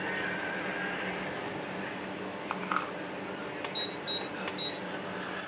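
Water at a rolling boil in a stainless steel saucepan on an induction cooktop: steady bubbling over a faint hum. A few light clicks come about two and a half seconds in as tea leaves go into the pan, followed by three short high beeps and some sharp ticks.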